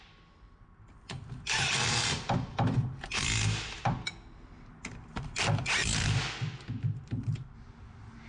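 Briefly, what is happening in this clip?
Quarter-inch impact driver running down the steel rear differential cover bolts one after another.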